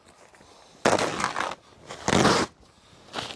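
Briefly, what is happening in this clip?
Worn-out green polytunnel cover being pulled off its metal hoop frame: repeated short bursts of crackling and scraping as the sheet is tugged and dragged over the hoops.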